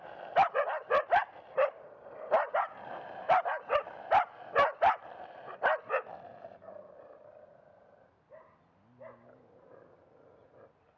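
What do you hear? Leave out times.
Several dogs barking rapidly and continuously at a passing cyclist.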